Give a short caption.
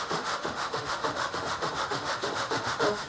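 A hand tool worked rapidly back and forth along the edge of a picture frame's backing board, trimming it to fit.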